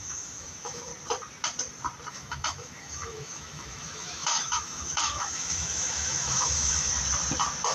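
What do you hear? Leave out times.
Plastic stick scraping and tapping pressed eyeshadow out of a plastic palette's pans: scattered sharp clicks and scrapes.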